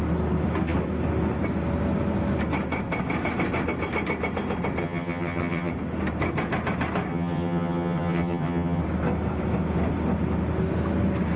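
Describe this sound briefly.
Hydraulic rock breaker on a Tata Hitachi excavator hammering its chisel into rock in rapid repeated blows, over the steady run of the excavator's diesel engine. The hammering breaks off briefly a few times while the chisel is moved.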